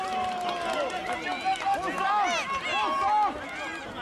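Several men's voices shouting and calling out across a football pitch, overlapping one another, loudest between about two and three and a half seconds in.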